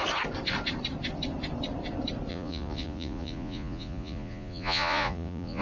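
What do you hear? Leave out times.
Great bowerbird at its bower giving harsh, hissing rasps.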